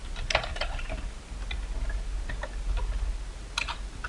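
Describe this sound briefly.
Typing on a computer keyboard: scattered, irregular key clicks over a low steady hum.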